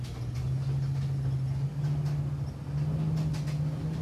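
Hotel shuttle bus engine running with a steady low drone that steps up in pitch twice, about two and three seconds in.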